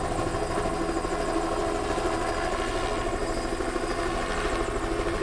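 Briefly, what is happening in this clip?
Bell 206-type two-bladed helicopter hovering: a steady, loud drone of rotor and engine with a strong, unchanging tone running through it.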